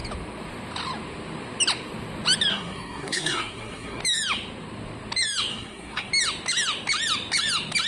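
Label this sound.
parakeet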